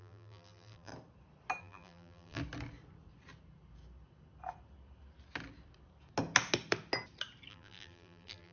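Glass jar and bottle clinking and knocking as they are set down on a stone counter, one knock ringing briefly. About two-thirds of the way in comes a quick run of five or six sharp taps, the loudest sounds here, as an egg is knocked against a bowl's rim to crack it.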